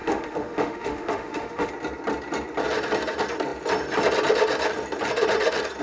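Drill press boring through thick steel plate: the motor running with a fast, even chatter of the twist bit cutting, louder about two and a half seconds in.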